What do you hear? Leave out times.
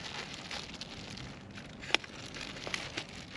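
Clear plastic wrapping crinkling and rustling as hands work at it around a packaged pop-up screen tent, in uneven swells.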